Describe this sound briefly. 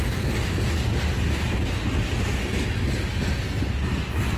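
Freight train of flatcars carrying trash containers rolling past: a steady rumble of steel wheels on the rails with repeated clicking over rail joints.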